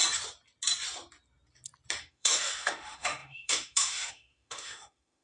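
Flat spatula scraping and stirring sponge gourd pieces around a non-stick kadhai: a quick run of about ten scraping strokes, roughly two a second, that stops near the end.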